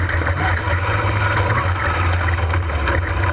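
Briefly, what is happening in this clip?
Sprint car's V8 engine running on a dirt track, heard close up from the car itself, its pitch stepping up and down with the throttle.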